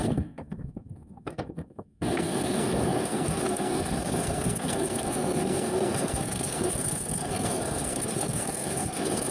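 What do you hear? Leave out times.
Shop vacuum running steadily, its hose sucking rust debris off a bare steel floor.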